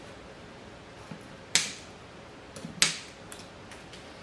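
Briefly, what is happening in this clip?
Metal camera slider and gear being handled on a wooden table: irregular clicks and knocks as parts are picked up and set down.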